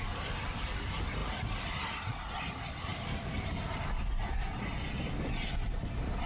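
Steam train under way, heard from a carriage window close behind its two locomotives, LNER A4 60007 Sir Nigel Gresley and BR Standard 70000 Britannia working double-headed. Steady running noise with a strong low rumble.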